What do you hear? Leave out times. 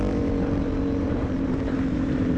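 Kawasaki KFX700 ATV's V-twin engine running under throttle, its pitch rising and falling with the rider's throttle.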